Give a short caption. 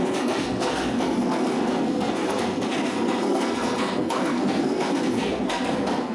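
Train running steadily on the rails, its wheels clicking rapidly and unevenly over the track under a constant rumble.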